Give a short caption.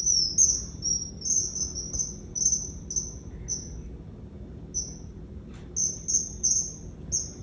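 Common kingfisher calling.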